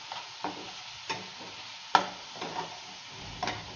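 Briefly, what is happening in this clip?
Ghee sizzling in a stainless steel kadai as ginger garlic paste and whole spices are sautéed. A spatula scrapes and knocks against the pan at irregular intervals.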